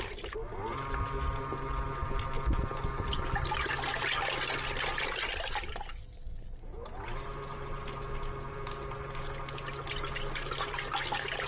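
Moyu portable folding washing machine running its rinse cycle: a small motor hums while the water and clothes slosh and splash in the tub. The motor stops briefly about half a second in and again around six seconds, then winds back up each time.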